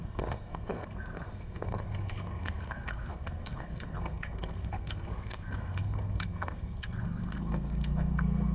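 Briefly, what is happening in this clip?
Close-up chewing and biting of crunchy fruit: wet mouth sounds with many sharp, irregular crisp clicks.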